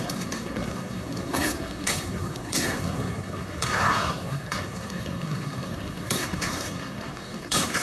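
Chopped ash gourd frying in oil in a steel kadai, sizzling steadily as a steel spoon stirs it and clinks sharply against the pan about six times.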